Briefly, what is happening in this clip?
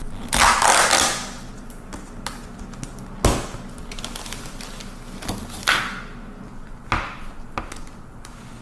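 Thin plastic carrier bag rustling and crinkling as groceries are pulled out of it.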